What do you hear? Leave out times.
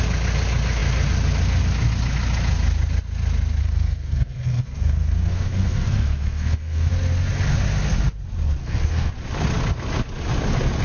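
Vehicle engine running with a steady low drone, heard from inside the cab, mixed with road and wind noise from driving over an unpaved road.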